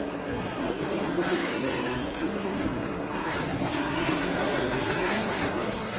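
Group C sports-prototype race cars running through a corner in a pack, several engines sounding at once. Their overlapping notes fall and rise in pitch as the cars slow for the bend and accelerate out of it.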